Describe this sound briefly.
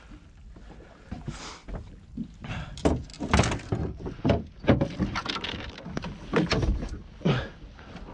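Irregular splashing at the water's surface and knocks against a boat's side and deck as a hooked fish is netted and lifted aboard in a landing net.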